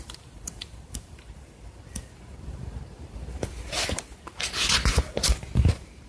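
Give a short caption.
Paper pages of a paperback book being leafed through: faint small clicks.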